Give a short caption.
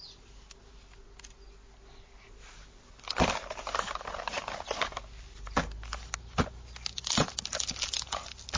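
Soap packaging being handled and unwrapped by hand: plastic wrappers crinkling and paper and cardboard wrapping tearing, with many sharp clicks and taps as boxes and bars are picked up and set down.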